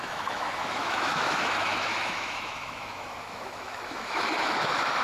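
Small waves washing onto a pebble lakeshore. The wash swells twice, about a second in and again around four seconds in.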